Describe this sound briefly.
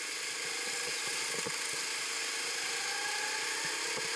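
Go-kart engine heard onboard, revving up and easing off again and again through the lap, its pitch climbing on the straights and dropping for the corners. Scattered knocks come through.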